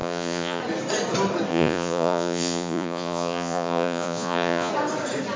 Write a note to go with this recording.
It's sound of cafe where I had lunch.